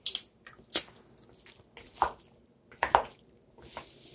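Two wooden spatulas tossing broccoli and sticky, cheesy ground turkey in a nonstick pan. There are about four sharp knocks of wood against the pan, with soft scraping and squishing of the food between them.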